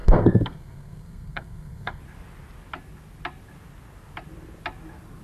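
A sharp thud, then the soft ticking of a clock in an uneven tick-tock: pairs of ticks about half a second apart, repeating about every second and a half.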